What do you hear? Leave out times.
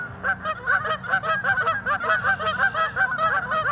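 A flock of geese honking.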